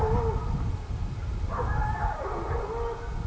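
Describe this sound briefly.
A pack of hunting hounds baying in four drawn-out bouts of falling cries, giving tongue as they run on a wild boar's scent.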